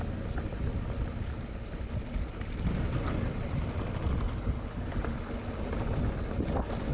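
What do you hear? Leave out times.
Wind buffeting a mountain-bike camera's microphone at speed, over the rumble of a hardtail mountain bike's tyres on a dirt trail, with frequent short knocks and rattles as the bike runs over bumps.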